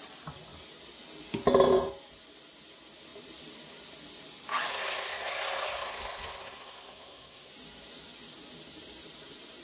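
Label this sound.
electric knife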